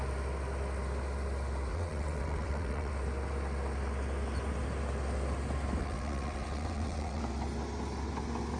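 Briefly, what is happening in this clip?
Heavy diesel earthmoving machinery running steadily: a deep, continuous engine drone.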